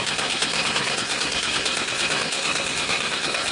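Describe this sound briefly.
Ford Ranger 4.0L V6 running with the number 4 spark plug out of its cylinder. The open plug hole blows out a rapid, even, loud popping on every compression stroke. It is a spark test on the misfiring cylinder, with the plug hanging on its wire and grounded to the AC compressor.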